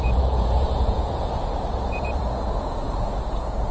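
SJRC F11 Pro drone transmitter beeping a short double beep about every two seconds, the signal that it is recording video. Underneath is a steady low rumble and hiss.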